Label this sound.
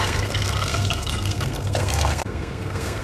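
pouring oil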